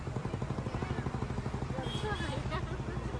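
Low rumble of an open-top tour bus riding through traffic, pulsing rapidly and evenly, with faint voices in the background.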